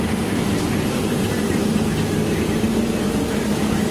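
Volvo bus engine and drivetrain running as the bus travels along, heard from inside the passenger cabin: a steady low drone with road noise.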